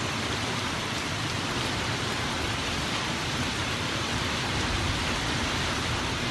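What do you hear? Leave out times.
Steady, even hiss of a thunderstorm's wind and falling precipitation, with no distinct thunderclaps.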